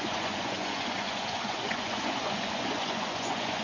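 Steady rush of a shallow stream running over rocks.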